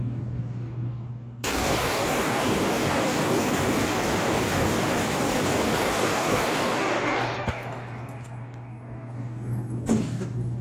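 Smith & Wesson M&P 9 pistol fired as fast as possible, the 9mm shots running together into one continuous blast of noise for about five seconds. It then stops abruptly, and a single sharp knock follows a few seconds later.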